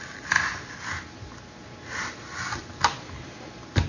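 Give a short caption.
Kitchen knife slicing into a large apple: faint, short scraping cuts through the skin and flesh.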